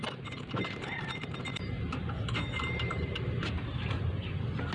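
Sharp metal clicks and knocks of a socket tool on the power steering pump's adjuster bolt and bracket, three near the start and one near the end, over a steady low rumble.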